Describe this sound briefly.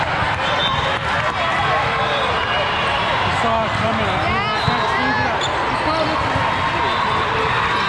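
Sports-hall din of volleyball play in a large hall: many overlapping voices and calls from players and spectators, short high sneaker squeaks on the court, and the thuds of the ball being hit and bounced.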